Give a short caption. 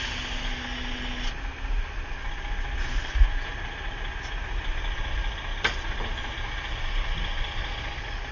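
Heavy-duty wrecker's diesel engine running steadily.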